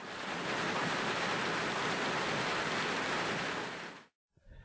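A steady rushing hiss of noise, like rain or a waterfall, fading in at the start and fading out after about four seconds.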